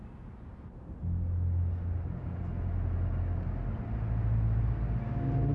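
A low, steady rumbling drone starts abruptly about a second in and slowly grows louder. Higher sustained tones join it near the end.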